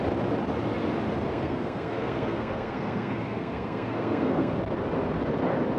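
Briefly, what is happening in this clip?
Boeing 717-200's twin rear-mounted Rolls-Royce BR715 turbofans at takeoff thrust as the jet rolls, rotates and lifts off.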